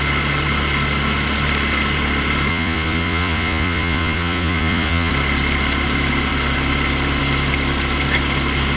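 Outboard motor of an inflatable boat running at a steady speed, a constant low drone.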